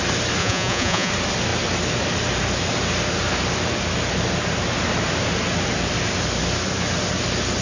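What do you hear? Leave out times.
Steady, even rushing hiss of background noise.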